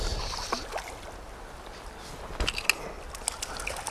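Hooked brown trout thrashing at the surface of a river, its splashes landing as a cluster of sharp slaps about two and a half seconds in. A low rumble on the microphone runs underneath.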